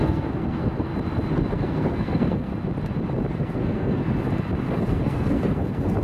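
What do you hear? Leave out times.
Jet airliner engines at takeoff power as a Singapore Airlines twin-jet rolls and lifts off, with heavy wind buffeting on the microphone.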